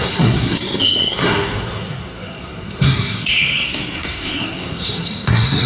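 Basketball pickup game: a ball bouncing on the gym floor in separate thuds, the hardest about five seconds in, with short high sneaker squeaks as players cut and stop.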